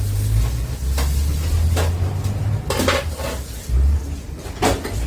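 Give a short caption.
Metal cookware being handled: a few sharp clinks and knocks, a couple of them ringing briefly, over a steady low rumble.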